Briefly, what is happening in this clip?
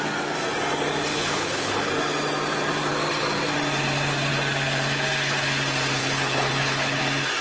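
Tatra 8x8 trial truck's diesel engine revving hard under load as it crawls through rough ground.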